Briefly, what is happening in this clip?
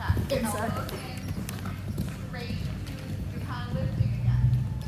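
Horses' hooves falling on the sand footing of an indoor riding arena, over a steady low hum.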